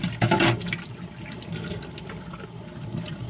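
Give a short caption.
Kitchen tap running steadily into a stainless steel sink.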